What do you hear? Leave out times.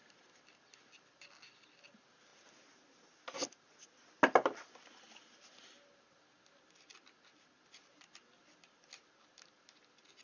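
Small metal engine parts and hand tools being handled on a wooden workbench: light rubbing of a rag and faint ticks, broken by a few sharp metallic clicks and knocks.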